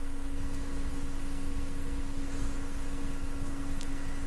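A steady hum: one constant mid-pitched tone with a few fainter higher tones above it, over a low background hiss.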